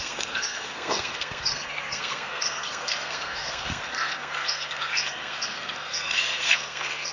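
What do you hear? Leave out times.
Small birds chirping over and over in short, quick, high notes.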